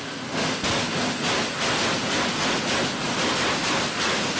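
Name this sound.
jet engine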